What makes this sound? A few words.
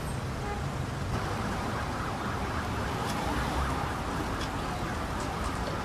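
siren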